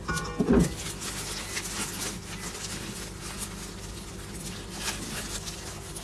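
A single sharp knock a little under half a second in, then faint rustling and handling of a wet cotton T-shirt in a stainless steel bowl, over a faint steady hum.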